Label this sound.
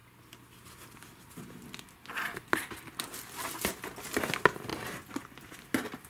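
cat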